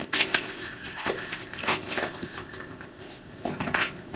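A skincare product box being handled as a bottle is worked out of its tight packaging: irregular light taps, clicks and soft rustles.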